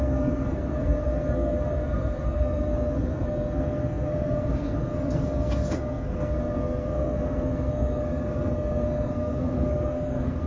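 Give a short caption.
Inside a freight locomotive's cab while the train runs along the track.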